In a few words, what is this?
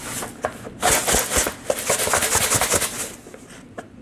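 salt in jar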